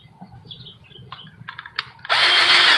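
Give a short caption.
Cordless drill running in five short bursts, each winding down with a falling whine as the trigger is let go, while it bores a starter hole into a PVC end cap.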